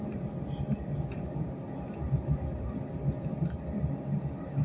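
Steady low rumble of a passenger train's carriage while it runs, heard from inside, with a faint steady hum above it.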